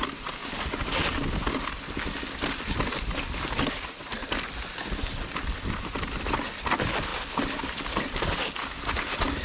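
Electric mountain bike clattering over rough, rocky trail: tyres hitting stones and the frame and chain rattling in quick, irregular knocks. Heavy wind rumble sits on the helmet-camera microphone.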